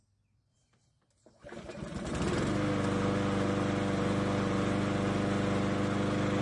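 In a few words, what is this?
lawn mower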